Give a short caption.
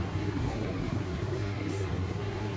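A steady mechanical hum, like a motor or fan running.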